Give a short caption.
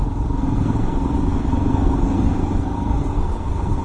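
Motorcycle engine running steadily while riding, its note rising and falling a little with the throttle, over a constant low rumble.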